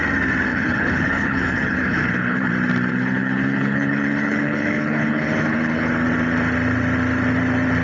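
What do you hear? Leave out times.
Triumph Trident 660's three-cylinder engine running under way, its pitch climbing as it accelerates and dropping back several times as the throttle eases off.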